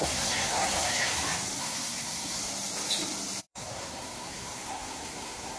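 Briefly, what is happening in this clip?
Water boiling in a metal pot with a block of instant noodles cooking in it: steady bubbling.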